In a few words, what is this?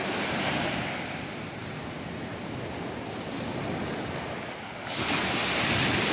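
ocean waves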